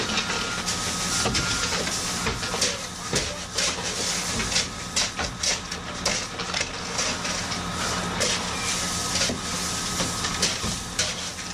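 A shovel scraping and scooping crushed ice across a boat's deck in quick, irregular scrapes and crunches, over a steady engine hum.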